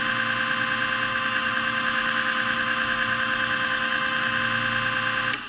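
Underwater scooter (diver propulsion vehicle) motor and propeller running at a steady high-pitched whine, heard underwater, with a slight regular pulse in level. It switches off near the end and fades away.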